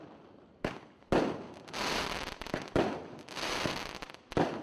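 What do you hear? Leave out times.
Majestic Fireworks 'Mission Control' 24-shot cake firing. There is one sharp bang.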